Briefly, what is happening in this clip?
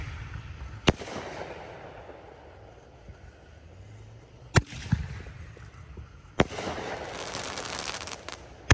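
Consumer firework mortar shells from a Dr. Shell mortar kit going off.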